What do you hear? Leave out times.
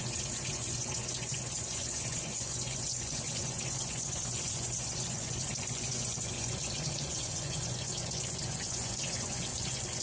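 Cold water running hard from a kitchen tap into a stainless steel sink, with hot noodle water being poured out of a pan into the same stream.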